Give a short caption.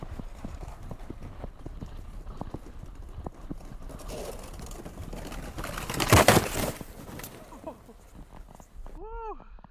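Luge sled runners sliding fast down an iced track.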